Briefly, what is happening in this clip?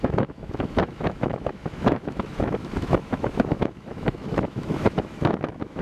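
Loud, gusty wind buffeting the microphone of a camera carried on a moving motorbike.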